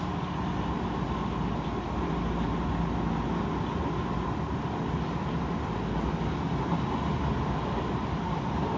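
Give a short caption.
Kawasaki C151 metro train running between stations, heard from inside the carriage.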